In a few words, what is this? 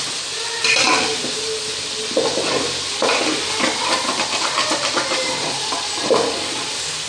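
stir-frying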